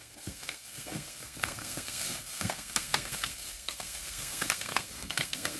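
Packaging crinkling and rustling in irregular crackles as items are handled and taken out of a box.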